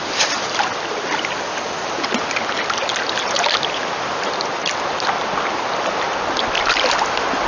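Small waves lapping at the lake shore, faint and uneven, with scattered little splashes.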